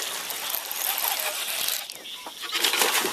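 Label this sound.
fish splashing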